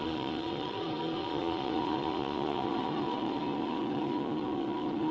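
A rock band's final chord held and ringing out on distorted electric guitars, a steady sustained drone that cuts off abruptly near the end. After it comes a much quieter murmur of voices.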